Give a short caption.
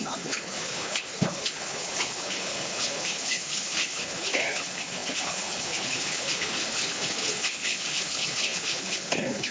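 Oil sizzling steadily in a hot wok as egg and shredded vegetables fry, with a metal ladle clinking and scraping against the wok now and then.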